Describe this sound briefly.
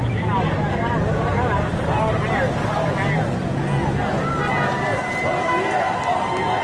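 Motorcade of police motorcycles and cars pulling out at low speed, engines running under a crowd's babble of voices.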